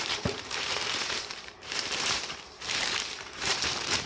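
Clear plastic packing bag crinkling and rustling in irregular bursts as a hand pulls at it inside a cardboard shipping box.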